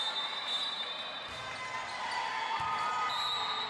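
A ball bounces twice on a gym floor under the murmur of voices and a few squeaks.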